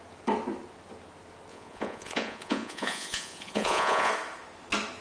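A baby's hands slapping and banging on a wooden coffee table: a sharp knock about half a second in, then a run of knocks from about two seconds on.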